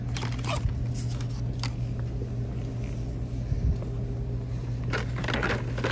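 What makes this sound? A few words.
plastic packaging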